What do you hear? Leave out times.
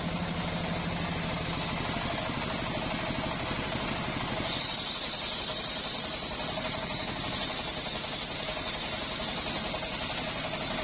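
Engine-driven circular sawmill running steadily, its saw blade cutting lengthwise through a hard jowar (Johar) log.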